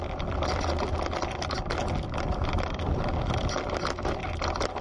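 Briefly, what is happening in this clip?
Devinci Wilson downhill mountain bike descending at speed over loose dirt and rock: knobby tyres rolling on the ground, with constant rattling and clattering from the bike over the bumps. A steady low wind rumble on the camera microphone underlies it.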